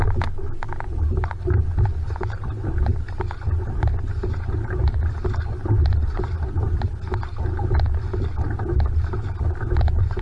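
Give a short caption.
One-person outrigger canoe (va'a) paddled at a steady rate.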